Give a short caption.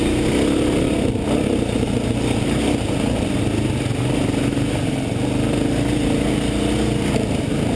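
Enduro dirt bike engine running hard, heard from on the bike, its revs rising and falling with the throttle as it rides rough ground, with some clatter from the bike over the terrain.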